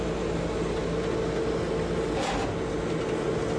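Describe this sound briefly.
Bobcat T870 compact track loader's diesel engine running steadily under load as it climbs the ramps onto an equipment trailer, with its rubber tracks and undercarriage clattering.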